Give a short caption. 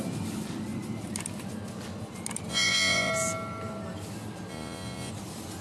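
Supermarket aisle ambience with a steady low hum.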